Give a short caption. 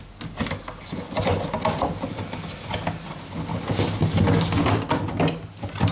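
Metal chassis and cover of a Tascam mixing console being handled: lifted, tilted up and set down again.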